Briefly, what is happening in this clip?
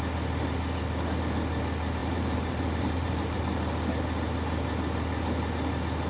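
Cummins ISC inline-six diesel of a 1999 NovaBus RTS transit bus, heard inside the bus, idling with a steady drone.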